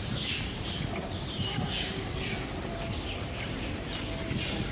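Outdoor ambience of a steady, high-pitched insect drone, with short chirps repeating over it.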